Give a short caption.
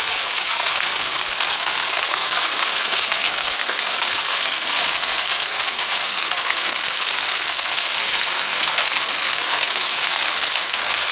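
Small hailstones falling steadily on a wooden deck and the ground around it: a dense, even hiss of countless tiny impacts that does not let up.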